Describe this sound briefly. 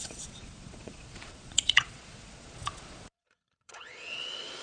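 Kitchen handling sounds: rustling, knocks and clicks as ingredients are handled and cream is poured into a glass bowl.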